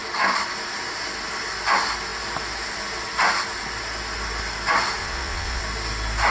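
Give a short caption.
Sound-fitted Dapol model of the 0-4-0 saddle tank steam locomotive Invincible.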